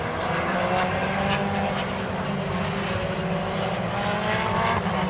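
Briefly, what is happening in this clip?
Prototype race cars' engines accelerating past on track, their pitch rising in one sweep after another as they pull through the gears.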